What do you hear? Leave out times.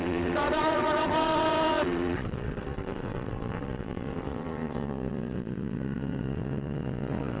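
Yamaha Mio scooter's race-tuned engine at full throttle on a track, heard onboard.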